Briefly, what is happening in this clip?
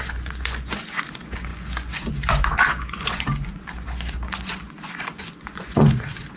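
Hands squeezing, stretching and kneading a large lump of red slime, making irregular squishy crackles and pops as it folds and pulls apart.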